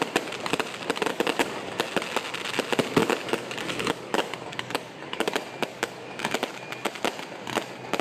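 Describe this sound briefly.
Aerial fireworks going off in a dense, unbroken barrage of rapid bangs and pops.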